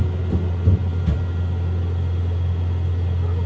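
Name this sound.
cat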